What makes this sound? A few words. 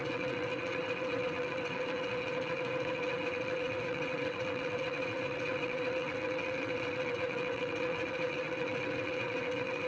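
metal lathe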